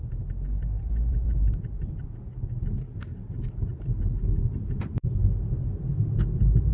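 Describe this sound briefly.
Car cabin noise while driving in traffic: a steady low rumble of road and engine noise heard from inside the moving car.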